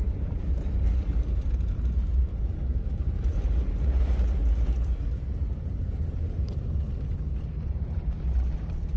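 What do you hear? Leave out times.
A four-wheel-drive vehicle driving over desert sand, heard from inside the cab: a loud, steady low rumble of engine and tyres.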